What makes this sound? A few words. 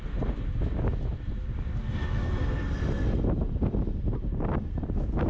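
footsteps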